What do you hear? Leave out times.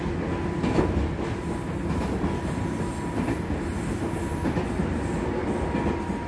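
Running noise of a 205 series 3100-subseries electric train, heard inside motor car MoHa 205-3116 at speed: a steady rumble of wheels and motor with a faint whine whose pitch drifts slowly. Occasional rail-joint clicks can be heard.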